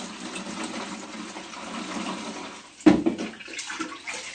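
Liquor poured from a plastic jug through a funnel into a plastic canister, a steady splashing trickle for nearly three seconds. A sharp knock follows about three seconds in.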